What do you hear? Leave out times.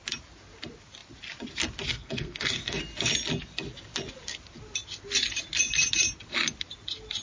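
Small metal nuts and washers clicking and rattling on the threaded end of a throttle control cable as they are spun on by hand.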